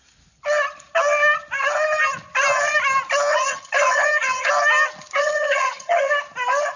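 Beagles baying on a rabbit's scent: a quick run of loud, pitched howling yelps, about two a second, starting about half a second in.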